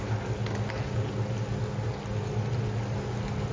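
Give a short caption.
Green beans sizzling as they sauté in a pan, a steady frying hiss with a few faint ticks, over a steady low hum.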